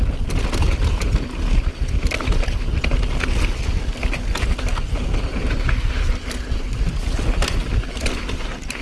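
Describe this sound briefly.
Mountain bike riding fast over rocky, gravelly desert singletrack: tyres crunching over rock and loose stones and the bike rattling, with heavy wind buffeting on the microphone.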